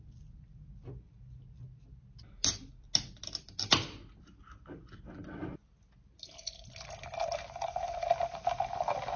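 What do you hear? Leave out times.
A can of carbonated soda poured over ice into a glass.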